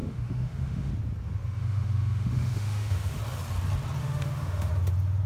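1985 Mexican VW Beetle 1200's air-cooled flat-four engine idling steadily, heard close to the twin tailpipes as a low, even exhaust note.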